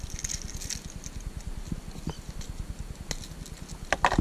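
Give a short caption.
Scattered small clicks and light rattles of fishing tackle being handled as a surface lure is swapped.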